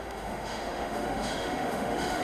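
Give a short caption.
MBTA commuter rail train, diesel-hauled, sounding two short horn blasts as it approaches.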